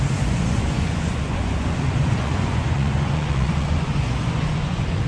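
Steady downtown street noise in a snowstorm: a low traffic rumble with a hiss of wind over it.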